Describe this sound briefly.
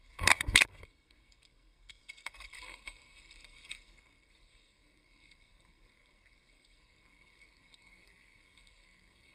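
Kayak paddling: the paddle blades dipping and pulling through the water in slow swells.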